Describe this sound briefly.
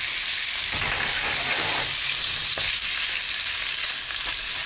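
Seasoned beef cubes sizzling in butter in a hot nonstick frying pan: a steady frying hiss, with a few soft knocks along the way.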